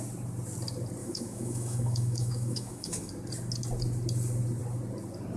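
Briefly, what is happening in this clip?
Light clicks and ticks over a steady low hum.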